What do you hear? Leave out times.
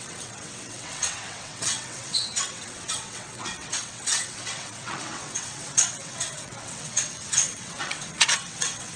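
Steady sizzle of a restaurant flat-top griddle over a low hum, with frequent light clinks of serving tongs against plates.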